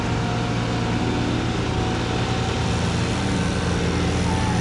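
Riding lawn mower engines running steadily as the mowers drive slowly across the driveway.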